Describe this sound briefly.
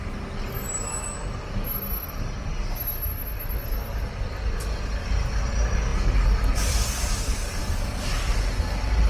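City street traffic, with a steady low rumble of vehicles and wind buffeting the microphone.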